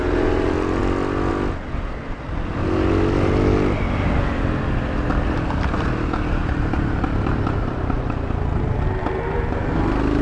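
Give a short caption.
Yamaha RX 135's single-cylinder two-stroke engine accelerating hard, its pitch rising again and again as it winds up through the gears, with short drops at the gear changes.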